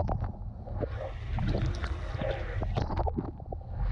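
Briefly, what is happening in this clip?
Dishwasher wash cycle heard from inside the tub.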